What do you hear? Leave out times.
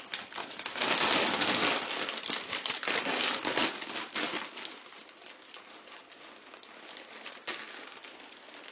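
Cellophane, bubble wrap and packing paper crinkling and rustling continuously as hands pull them off a wrapped potted plant.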